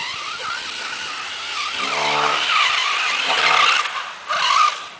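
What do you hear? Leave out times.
Radio-controlled 6x6 off-road model truck's electric motor and gears whining, the pitch rising and falling with the throttle and cutting out briefly a few times as it drives.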